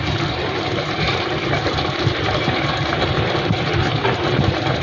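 Curry gravy simmering in a pan: a steady soft bubbling hiss, with a couple of faint clicks about three and a half seconds in.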